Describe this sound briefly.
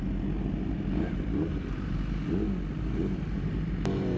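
Motorcycle engine running while under way, under a heavy low rumble.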